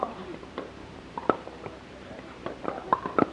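Pickleball paddles striking a plastic pickleball in a rally: a run of sharp pocks, several seconds apart at first and then coming in quick succession near the end in a fast volley exchange.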